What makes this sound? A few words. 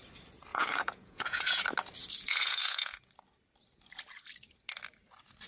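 mussel shell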